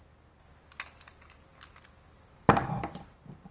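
Rotary tube cutter being worked around a copper pipe: a few light metallic clicks, then one sharp, loud metal clank a little under two and a half seconds in, followed by a few softer knocks.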